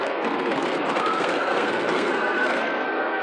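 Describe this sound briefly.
Fireworks crackling and popping densely and loudly, with a siren wailing through it that slowly rises and falls.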